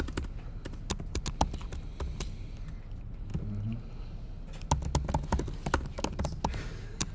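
Typing on a computer keyboard: a run of quick key clicks, thinning out in the middle and picking up again in a faster flurry for the last three seconds.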